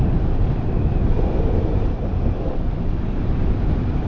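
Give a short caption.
Wind rushing over the microphone of a moving motorcycle, with the Bajaj Pulsar NS 200's single-cylinder engine running underneath.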